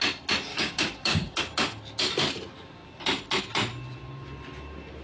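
Hammer blows on a piece of sheet metal resting on a wooden block: a quick run of about a dozen sharp strikes, a short pause, then three more. A low steady hum comes in for the last second or so.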